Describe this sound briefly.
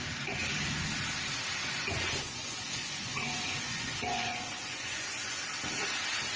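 Soaked basmati rice with chicken and carrot sizzling as it is stir-fried in a wok.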